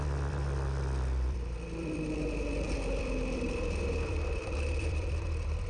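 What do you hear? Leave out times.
Dirt Bug minibike's Predator 212 Hemi single-cylinder engine, with an exhaust pipe and no governor, running hard at road speed, heard from on board.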